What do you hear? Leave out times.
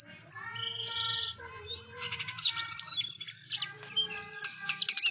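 Male jongkangan, a small brown babbler, singing in a cage at night: a fast, varied run of whistles, rising and falling notes and chatter with no pause.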